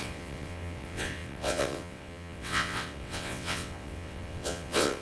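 Stainless-steel kitchenware (trays, lids and bowls) clanking and clattering as it is handled, with about eight irregular sharp knocks that ring briefly. A steady low hum runs underneath.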